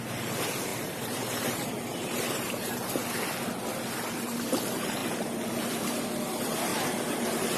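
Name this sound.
vehicle horn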